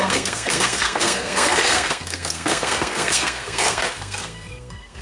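Metal measuring spoons clinking repeatedly as sugar is measured out, with the crinkling of a paper sugar bag being folded shut.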